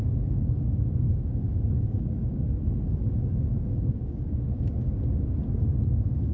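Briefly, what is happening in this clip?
Ford Territory SUV being driven, a steady low rumble of engine and road noise heard from inside the cabin.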